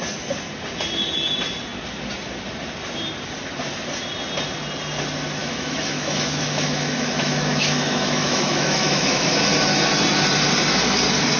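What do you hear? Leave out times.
Humsafar Express passenger coaches rolling slowly past at close range, wheels clacking over the rail joints and points, with a few short, high wheel squeals.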